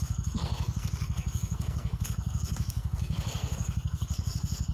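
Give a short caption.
Small birds chirping in short calls over a steady low rumble.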